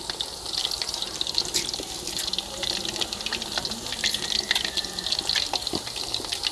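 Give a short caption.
Fish pieces deep-frying in hot oil in an aluminium pot: a steady sizzle with frequent small pops and crackles.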